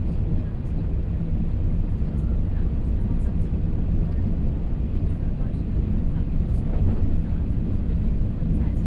Luye Township, Taitung County - Taroko Express
Interior of the train, from Shanli Station to Ruiyuan Station, Binaural recordings, Zoom H4n+ Soundman OKM II
Luye Township, Taitung County, Taiwan, 18 January 2014